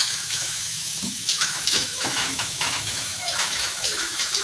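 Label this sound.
spray paint can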